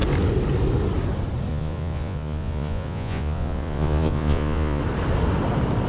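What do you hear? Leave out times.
Rough ocean surf churning and breaking against the rocks at the foot of a cliff, with wind rumbling on the microphone.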